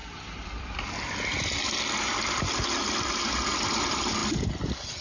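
Water rushing through a Hotpoint front-loading washing machine. The sound builds up, holds steady, and stops abruptly near the end, with a single knock about two and a half seconds in.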